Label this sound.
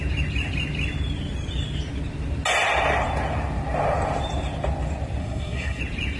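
pistol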